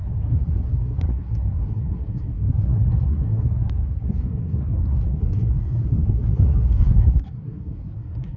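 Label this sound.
vehicle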